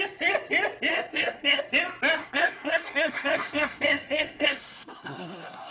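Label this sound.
laughter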